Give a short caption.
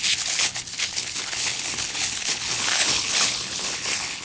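Tissue gift-wrap crinkling and rustling in a small child's hands as a small present is unwrapped, with irregular short crackles and a little tearing.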